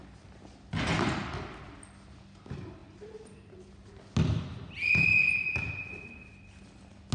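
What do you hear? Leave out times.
Basketball bouncing on a gym floor and being passed between players.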